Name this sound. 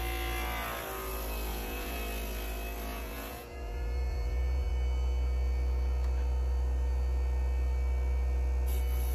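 burnishing machine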